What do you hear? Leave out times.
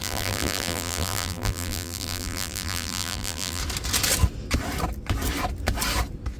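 A diamond-painting canvas on photo paper under its plastic film, rustling and crinkling as it is pressed flat along its centre fold and turned over.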